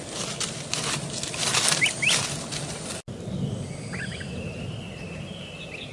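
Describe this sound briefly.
Ducklings peeping in short, high chirps.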